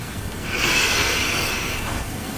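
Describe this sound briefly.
Rainstorm sounds.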